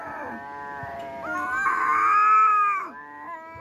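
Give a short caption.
Cats yowling and meowing in long, drawn-out calls that bend up and down in pitch, often two voices overlapping, with three louder stretches.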